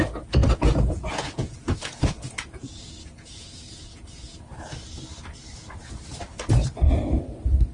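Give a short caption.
Light metal knocks and clinks as a hammer head is handled and clamped in a steel bench vise.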